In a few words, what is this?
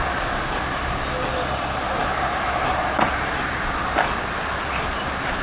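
knocks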